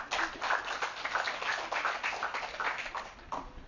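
Audience applauding: many hands clapping irregularly, thinning out near the end.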